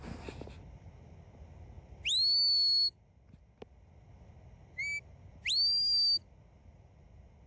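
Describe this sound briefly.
Whistle commands to a herding dog.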